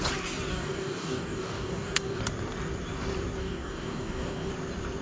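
A steady low motor-like hum, with a brief swish just after the start and two sharp clicks a third of a second apart, about two seconds in.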